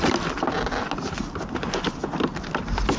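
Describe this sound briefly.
Packaging of a new heated-grip kit being opened by hand: scattered small clicks and light rustling and crinkling.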